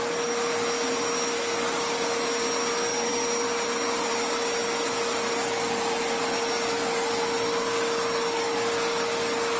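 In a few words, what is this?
vacuum cleaner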